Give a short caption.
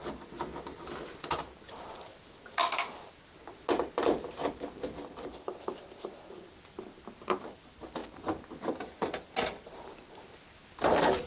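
A hand screwdriver undoing the screws on a tumble dryer's sheet-metal back panel and heater cover: scattered small clicks, scrapes and taps of screws and metal.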